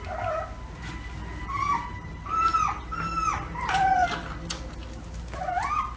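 Shiba Inu puppy giving about a dozen short, high-pitched yelping whines, each rising and falling in pitch, in loose bursts, with a few sharp clicks between them.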